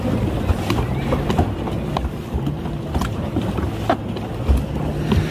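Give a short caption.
Lake water splashing and lapping around a moving plastic pedal boat, with scattered small knocks and a low hum that rises and falls in pitch.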